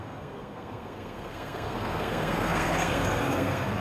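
A box truck drives past close by. Its engine hum is steady at first, then engine and tyre noise swell from about two seconds in and are loudest near the end as it passes.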